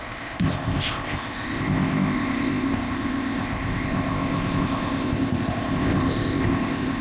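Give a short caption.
A truck engine running.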